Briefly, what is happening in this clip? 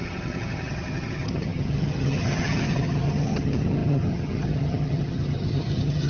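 Car engine and tyre noise heard from inside the cabin while driving over a rough, broken stretch of road under construction.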